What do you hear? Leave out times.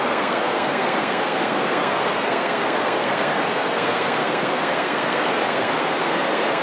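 Spokane Falls in heavy flow: a loud, steady rush of falling water and churning whitewater, even and unbroken throughout.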